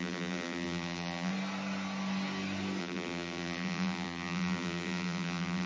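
Hoover Junior 119 upright bag vacuum cleaner running steadily with a constant motor hum as it is pushed back and forth over carpet.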